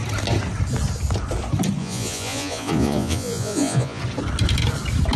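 Fishing reel being worked on a rod over the side of a small boat: scattered sharp clicks and knocks at irregular intervals over the low wash of the sea and boat.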